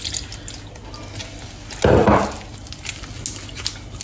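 Water poured from a small bowl into gram-flour batter, with one short loud splash about two seconds in, amid faint wet sounds of the batter being worked.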